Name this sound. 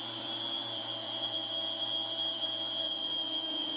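food slicer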